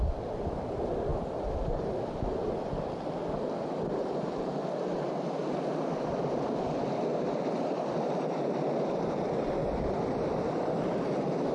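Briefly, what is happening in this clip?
Steady rush of a mountain creek running beside the trail.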